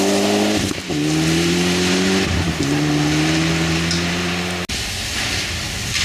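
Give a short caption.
Rally cars accelerating hard out of a gravel corner one after another, each engine's pitch climbing and dropping back with quick upshifts over the hiss and spray of gravel thrown by the tyres.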